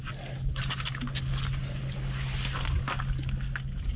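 Steady low hum of a distant boat motor on the river, dropping away near the end. Over it come scattered scuffs and knocks from walking on the rock ledge, with a sharper knock about three seconds in.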